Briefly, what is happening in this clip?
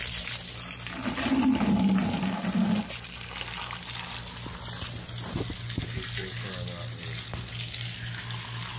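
Water running steadily from a hose onto a pile of prawns on a concrete floor, splashing and draining through a floor grate, over a faint low hum.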